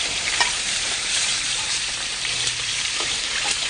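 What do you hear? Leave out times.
Breaded chicken pieces frying in a pan of hot oil, giving a steady sizzle.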